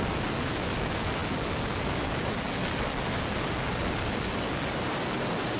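Severe wind near a tornado, a steady rushing noise across all pitches with no let-up.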